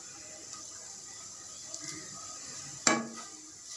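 Plastic spatula stirring and scraping egg-and-capsicum fry in a non-stick frying pan over faint sizzling, with one sharp knock of the spatula against the pan about three seconds in.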